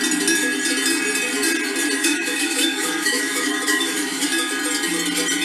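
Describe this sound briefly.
Many cowbells clanging together continuously and out of step, swinging on the neck collars of a herd of dairy cows walking along a road.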